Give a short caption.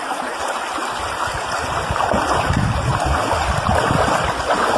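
Shallow creek water running steadily over a gravel bed.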